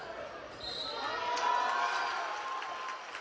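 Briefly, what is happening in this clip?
Basketball game sounds on a hardwood gym court: a ball dribbling and the spectators' voices.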